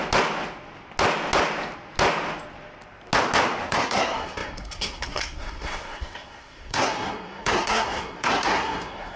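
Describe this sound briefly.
Pistol shots from a compensated race pistol fired in rapid strings, mostly in quick pairs, with short pauses between groups as the shooter moves between firing positions. Each shot is sharp and loud, with a short ringing tail.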